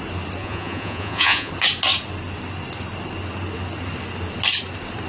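Four short scrapes of a cooking utensil against a kadai while filling and batter are spread around in it: three close together about one and a half seconds in, one more near the end, over a faint steady low hum.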